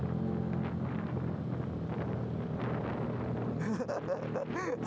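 Yamaha R15 V3's 155 cc single-cylinder engine running steadily at cruising speed in fourth gear, with wind noise on the microphone.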